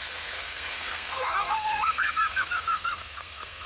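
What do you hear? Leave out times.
Cola fizzing and hissing as Mentos-driven foam forces out of a Coca-Cola bottle held to a man's mouth, spraying out around his lips.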